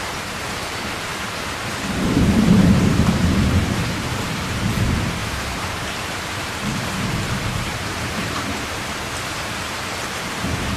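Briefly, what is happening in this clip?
Thunderstorm.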